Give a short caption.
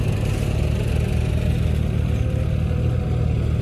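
John Deere 5050D tractor's three-cylinder diesel engine working under load as it drags an implement through sandy soil.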